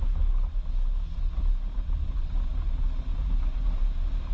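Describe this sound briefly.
Off-road vehicle driving slowly along a wet, rocky creek-bed trail: a steady low engine drone under a deep, uneven rumble.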